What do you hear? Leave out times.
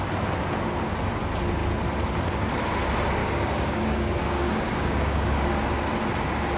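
Heavy trucks and a car driving past, their engines running in a steady dense din with faint held tones.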